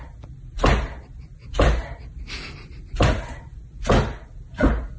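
A golden retriever's tail wagging and thumping against a hardwood floor, six knocks at roughly one-second intervals.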